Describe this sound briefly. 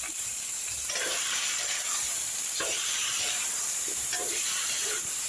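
Potato wedges and cauliflower frying in hot oil in a pan, a steady sizzle.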